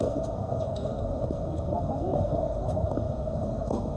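Tennis racket strings striking the ball during a rally: a sharp pop just after the start, fainter ball sounds in the middle, and the loudest pop near the end as the near player hits a forehand.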